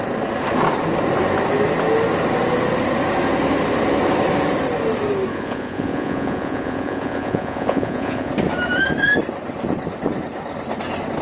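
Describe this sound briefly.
Scania CN113ALB city bus heard from inside the cabin. The engine runs steadily.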